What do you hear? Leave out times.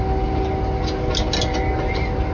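Scattered light clicks and taps of a small electrical module and wiring parts being handled and fitted.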